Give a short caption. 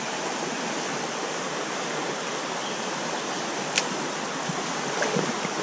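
Steady rush of a small trout creek's water flowing over a riffle.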